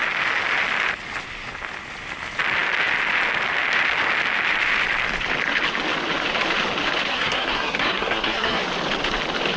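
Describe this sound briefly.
Mountain bike tyres rolling over loose dirt and gravel, a steady crunching hiss with scattered small clicks and rattles from the stones and the bike.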